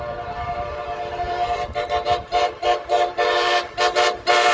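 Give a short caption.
Horn of an approaching Amtrak Pacific Surfliner train, a multi-note chord sounded in long blasts that grow louder as the train nears.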